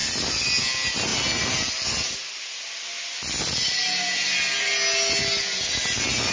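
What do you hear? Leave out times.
Handheld angle grinder cutting into a perforated steel cable tray, running in long stretches broken by four short pauses. The motor's whine shifts in pitch as the disc bites into the metal.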